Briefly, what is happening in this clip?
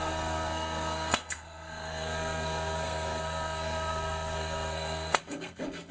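Nail gun firing several sharp shots as thin edging is tacked onto a cabinet box.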